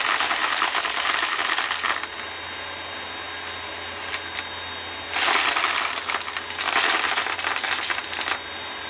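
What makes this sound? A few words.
vacuum cleaner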